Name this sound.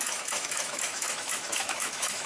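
timepiece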